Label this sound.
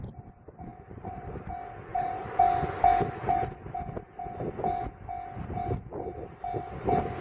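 train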